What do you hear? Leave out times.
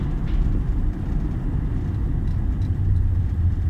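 Low engine and road rumble heard inside a car's cabin while driving in city traffic. The rumble eases late on as the car slows, and the engine settles to idle at a red light.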